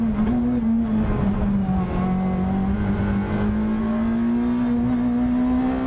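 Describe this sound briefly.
Škoda Fabia S2000 rally car's 2.0-litre four-cylinder engine heard from inside the cockpit, held at high revs under full throttle with quick gear changes.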